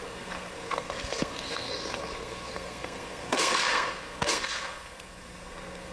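Firecrackers going off: a few faint pops and crackles, then two loud, sharp bangs about a second apart.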